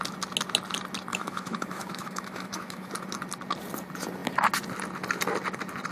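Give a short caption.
Close-miked eating sounds: wet, clicky chewing of chewy rice cakes and fried snacks.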